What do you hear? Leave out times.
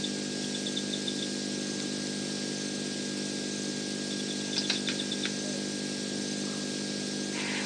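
Steady electrical hum and hiss from a live wildlife camera's audio feed, with a constant faint high whine.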